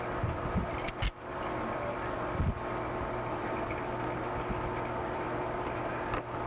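Steady machine hum made of several held tones, with a few short clicks about one and a half, three and nearly six and a half seconds in as pliers work a hose clamp onto plastic tubing.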